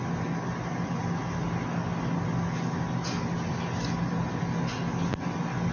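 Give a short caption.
Steady machine hum in a kitchen.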